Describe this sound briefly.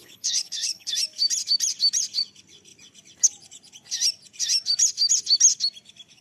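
Olive-backed sunbird singing.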